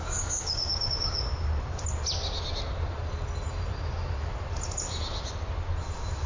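Small songbirds calling faintly: a few high descending chirps and a short trill of quickly repeated notes about half a second in, over a steady low rumble.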